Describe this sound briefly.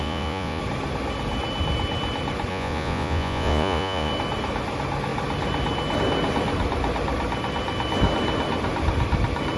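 Double-turret slant-bed CNC lathe running with its spindle and chuck spinning a shaft workpiece during a turning cut: a steady machine hum.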